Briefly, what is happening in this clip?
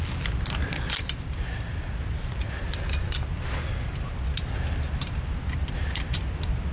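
Metal climbing gear (carabiners and protection racked on a harness) clinking in scattered sharp clicks as the climber moves.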